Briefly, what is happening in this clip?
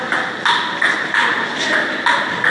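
Table tennis rally.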